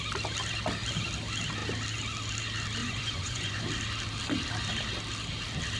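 Fishing boat's engine idling with a steady low hum, with faint water noise and a light knock about four and a half seconds in.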